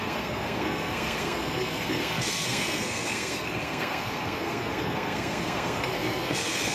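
Automatic kitchen towel packing machine running, a dense steady mechanical noise of its conveyor and wrapping mechanism. A brighter hiss swells in twice, about four seconds apart.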